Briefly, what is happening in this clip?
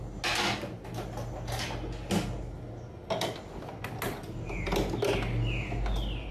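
Fabric being handled and fed under a sewing machine's presser foot: scattered soft clicks and short rustles over a low steady hum.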